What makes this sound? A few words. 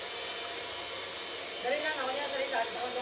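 hair dryer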